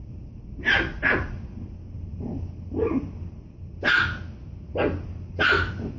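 Young puppies barking: a string of short, separate barks at irregular spacing, the loudest about half a second in, around three and a half seconds in and near the end.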